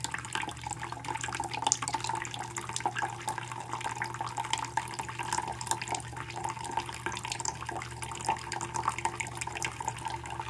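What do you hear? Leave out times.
Tap water running steadily into a plastic dish in a sink and splashing.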